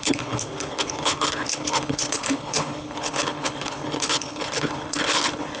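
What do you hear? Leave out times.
Small screwdriver clicking and scraping on the screws and plastic housing of a Philips AquaTouch electric shaver being taken apart, with scattered light clicks and taps of plastic parts being handled.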